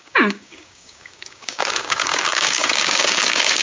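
Crinkly plastic snack packaging crackling as it is handled, starting a little under two seconds in and going on steadily.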